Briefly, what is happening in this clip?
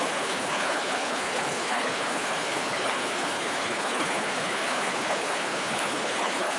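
Stream flowing over rocks: a steady, even rush of water.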